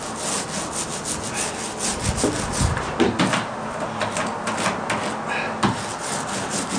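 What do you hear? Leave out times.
A paint roller on an extension pole rolling a first coat of paint onto a bare plywood deck floor, in repeated back-and-forth strokes.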